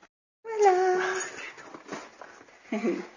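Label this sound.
keys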